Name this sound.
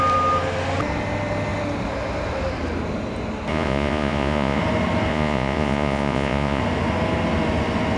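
backup alarm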